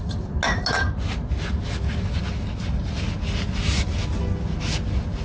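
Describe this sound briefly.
Tissue paper rubbing and wiping a dry metal pivot bolt from an electric scooter's rear, the bolt whose dryness is causing the squeak, with light metallic clinks and clicks.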